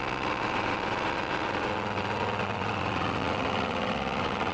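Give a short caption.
Hoover washing machine on its final spin with a badly unbalanced load: the motor and drum run loud and steady, with a steady high whine.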